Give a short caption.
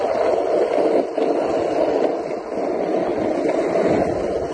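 Skateboard wheels rolling fast over asphalt, a steady rolling noise with small rises and dips in level.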